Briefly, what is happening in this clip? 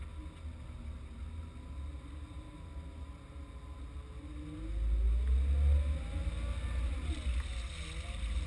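Jeep Wrangler JK engine driving a muddy off-road trail, its pitch rising and falling several times as the driver works the throttle. Heavy low rumbling comes in several surges over it.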